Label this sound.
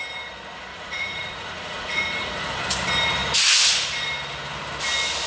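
train horn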